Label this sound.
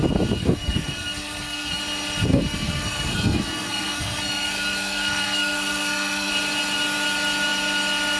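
steriliser machinery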